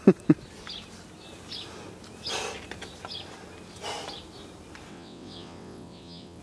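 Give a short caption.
A slingshot with Alliance flat file bands shooting a .75-calibre lead ball.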